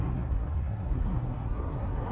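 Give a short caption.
Car driving on a town road: steady low rumble of road and wind noise.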